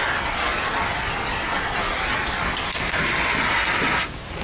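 Small handheld butane torch hissing steadily as its flame is passed over wet acrylic pour paint to heat the surface. Two sharp clicks come about three seconds in, and the hiss cuts off suddenly a little after four seconds.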